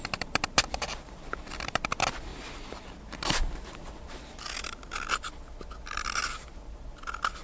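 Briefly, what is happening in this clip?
Carving knife shaving slices off a green-wood kuksa blank.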